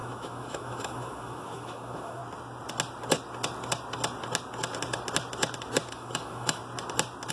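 A run of light, sharp clicks and taps, irregular at about three or four a second, from small things being handled on a workbench. It starts about two and a half seconds in and stops about a second before the end, over a steady low hum.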